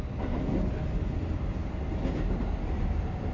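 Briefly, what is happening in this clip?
Keikyu New 1000 series electric train running at speed, heard from inside the car.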